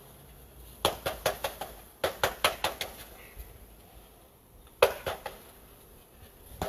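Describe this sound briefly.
Screened wooden package of honey bees shaken hard over an open hive to dump the bees in.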